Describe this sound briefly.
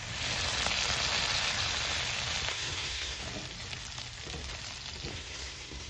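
Cubed pork belly sizzling as it fries and browns in a wok, stirred and turned with a slotted spatula, with scattered scrapes and taps of the spatula on the pan.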